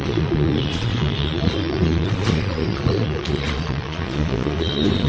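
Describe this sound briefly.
A loft full of domestic fancy pigeons cooing: many overlapping low cooing calls at once. The sound starts abruptly just after a short dropout.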